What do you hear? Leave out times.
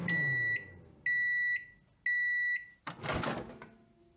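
Microwave oven winding down, its low hum dropping in pitch and fading.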